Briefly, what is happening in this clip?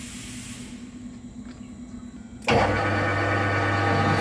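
Metal lathe running while turning a small stainless steel part.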